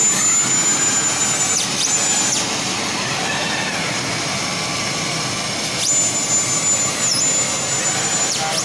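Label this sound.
laser cutter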